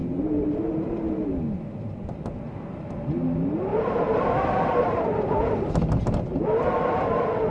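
Blizzard wind howling in gusts, a whistling tone that rises and falls in pitch over a rushing hiss. It swells louder about halfway through, drops briefly, then rises again near the end, with a few faint clicks between.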